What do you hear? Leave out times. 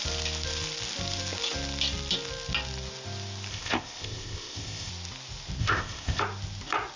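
Carrot and onion sizzling as they fry in a wok in rendered mutton tail fat, stirred with a spatula.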